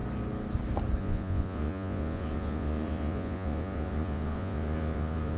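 Steady background hum of a running motor or machine, with a few light knocks and one sharp click between a half and one and a half seconds in as metal parts are handled.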